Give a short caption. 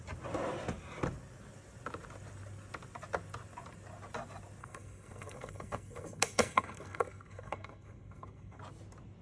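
Plastic snap clips of an HP E202 monitor's front bezel clicking and snapping loose as a pry tool and a flat screwdriver work the bezel off, with plastic scraping and light ticking between.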